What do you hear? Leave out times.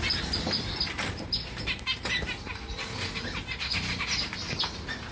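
A flock of captive finches, mostly zebra finches, chirping and calling constantly in short high notes.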